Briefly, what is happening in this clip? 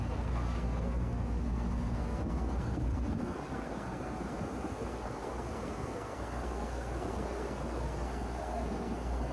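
Fountain jets splashing into a stone basin as a steady rush of falling water, over a constant low engine hum of street traffic.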